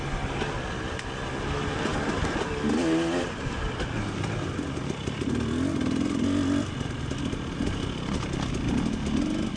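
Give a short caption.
Off-road dirt bike engine revving up and down over and over as the throttle is opened and closed and gears change.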